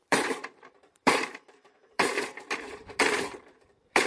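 A long pole striking a petrol lawnmower five times, about one blow a second, each a sharp hit that dies away quickly.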